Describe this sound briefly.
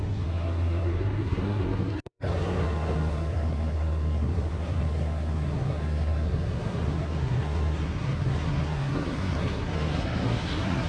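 Outboard motors running steadily as the boat trolls at high speed, with the rush of the wake and wind buffeting the microphone.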